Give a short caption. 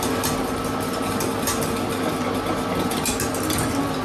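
Wire whisk beating a liquid sauce in a stainless-steel saucepan.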